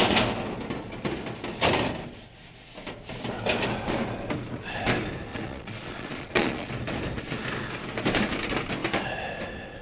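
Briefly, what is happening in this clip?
Copper tubing coil being pulled apart and spread along a metal stovepipe, with irregular clicks, knocks and scraping as the copper turns rub and tap against the pipe and each other.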